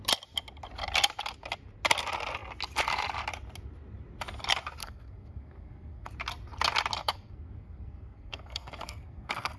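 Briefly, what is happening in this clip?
Plastic clicks, snaps and rattles from a toy garbage truck being handled, its rear hopper and body parts opened and clicked shut, in irregular bursts.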